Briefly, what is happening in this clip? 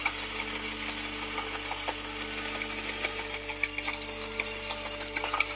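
Battery-operated 1980s Hong Kong Robot Moon Explorer toy robot running.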